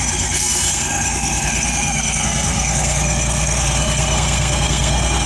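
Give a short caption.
General Motors (Detroit Diesel) two-stroke six-cylinder diesel engine of a Budd RDC railcar idling steadily with an even low beat.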